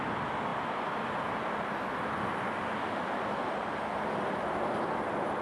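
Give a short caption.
Boeing 737-8 MAX's CFM LEAP-1B turbofan engines at takeoff thrust: a loud, steady jet roar through the takeoff roll.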